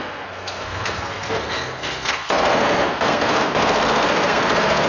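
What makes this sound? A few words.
gunfire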